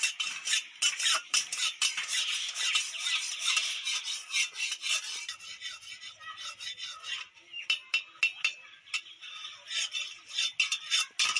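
Raw potato being peeled by scraping it against a fixed upright blade (a boti): many quick, short scraping strokes as the skin is shaved off, with a short pause about halfway through.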